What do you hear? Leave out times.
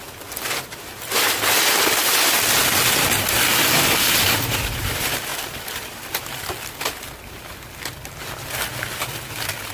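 Dry leaves and dead grass rustling and crackling as hands rummage through them, digging up wild greens, with scattered small snaps.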